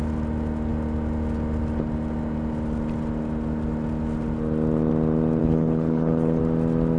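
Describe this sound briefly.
BMW R1250RS boxer-twin engine running steadily under way, heard through a seat bag with little wind noise.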